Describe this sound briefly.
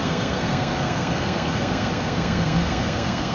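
Steady road and engine noise inside the cabin of a moving Dodge V6 car on a test drive: a constant low rumble of tyres and engine at road speed.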